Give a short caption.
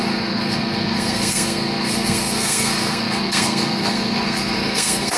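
A satellite receiver's cover being fitted back onto its chassis.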